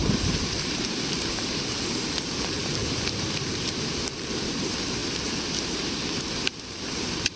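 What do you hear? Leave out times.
Hash browns and fried eggs sizzling in hot oil in a frying pan: a steady hiss with small pops and crackles.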